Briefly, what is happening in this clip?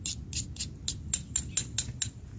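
Rubbing and scratching handling noises in short spells.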